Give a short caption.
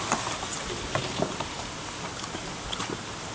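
Dry rice paper sheets crackling and crinkling as they are peeled apart and handled: scattered small clicks over a steady hiss.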